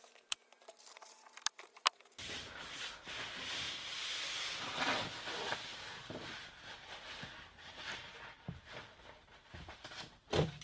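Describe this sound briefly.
Hand staple gun firing staples through a plastic vapor barrier sheet into the wall, sharp clicks at irregular intervals, with the plastic sheet rustling and crinkling as it is smoothed and handled.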